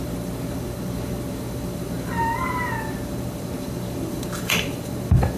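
A faint, short, wavering squeak, like a mew, lasts about a second. Near the end a sharp click and then a dull thump follow: the flip cap of a plastic honey squeeze bottle snapping shut and the bottle being set down on a table. A couple of small knocks and a brief rising squeak come last.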